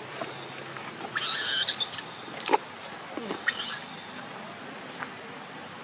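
A few brief high-pitched animal calls over a faint, quiet background: the loudest comes about one and a half seconds in, with two shorter calls around three and four seconds in.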